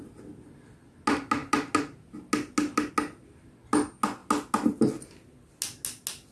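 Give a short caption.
A steel knife blade is pulled repeatedly through the wheels of a Surmene roller knife sharpener, scraping and grinding against the discs. It opens with a long rasp.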